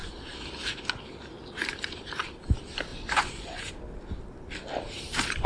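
Nylon ball bag of a portable tennis ball cart being handled and pulled off its metal frame: fabric rustling with small crackly clicks, and a dull thump about two and a half seconds in.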